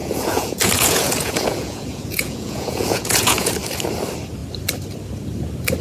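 Secateurs snipping through fresh willow stems: five sharp snips spaced one to two and a half seconds apart, with the rustle of the cut stems and leaves being handled between them.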